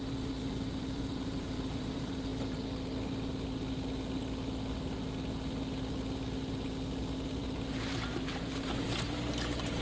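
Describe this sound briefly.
Kubota K008-3 mini excavator's three-cylinder diesel engine running steadily while the hydraulics work the boom and arm, its note shifting slightly each time a function takes load.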